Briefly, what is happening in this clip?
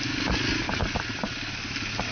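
A Yamaha TT-R125 dirt bike's single-cylinder four-stroke engine runs as the bike is ridden over a rough dirt trail, the engine note rising and falling with the throttle. Frequent knocks and rattles come from the bike over the uneven ground.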